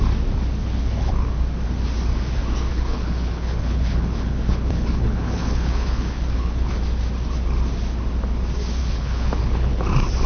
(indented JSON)
{
  "title": "& Canyon Blvd, Boulder, CO, USA - Kitty Purring",
  "date": "2013-02-03 19:30:00",
  "description": "The sound of innocent happiness and fur.",
  "latitude": "40.02",
  "longitude": "-105.27",
  "altitude": "1619",
  "timezone": "America/Denver"
}